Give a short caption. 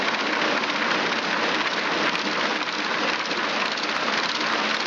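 Homemade gyro reaction drive machine running: electric motors, belts and a fast-spinning wheel make a steady, noisy whir as it rolls along on casters.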